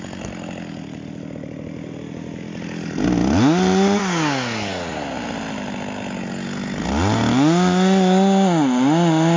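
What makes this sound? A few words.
chainsaw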